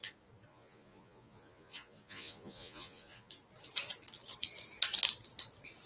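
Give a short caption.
Pokémon trading cards being handled and leafed through.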